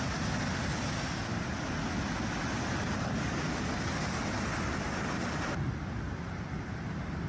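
Rushing roar of a tsunami surge breaking over a flooded shoreline, a steady wash of water noise. The hiss thins out suddenly about six seconds in, leaving a lower rumble.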